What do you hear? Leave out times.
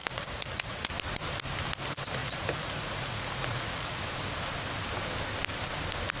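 A hand-turned pin vise with a 3 mm drill bit boring into the hard plastic of a vintage G.I. Joe figure's lower leg.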